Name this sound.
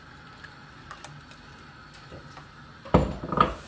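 ladle on pan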